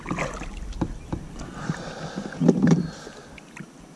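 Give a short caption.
Knocks, clicks and rustles of fishing rods and gear being handled in a plastic kayak.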